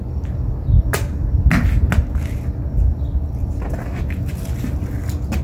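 Machete blade chopping through a cucumber held on a bare hand: two sharp chops about half a second apart a little over half a second in, then a few lighter clicks and handling sounds.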